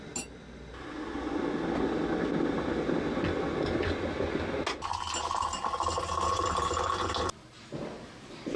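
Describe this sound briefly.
Metal spoons clinking against ceramic mugs as coffee is scooped in, a few separate clinks, one of them ringing.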